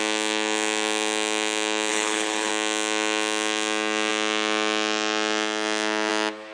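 Cruise ship's horn sounding one long, steady blast that cuts off suddenly about six seconds in.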